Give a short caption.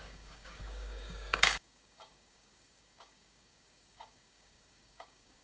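A thin steel hand tool scraping and rasping against the silver-soldered speedometer drive gear held in a vise.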